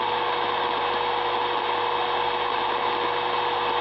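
CRT 7900 CB radio's speaker hissing with open-channel static on 27.455 MHz upper sideband, switched to receive after a call, with no station answering yet. A steady single tone runs through the hiss.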